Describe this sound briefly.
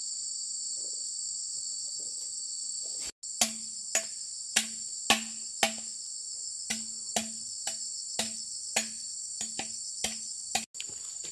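A steady, high-pitched chorus of insects, with scattered sharp knocks.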